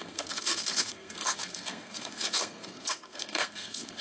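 Socket ratchet clicking in irregular short runs of quick clicks and rasps, with a few louder clicks, as a bracket bolt over the car battery is tightened.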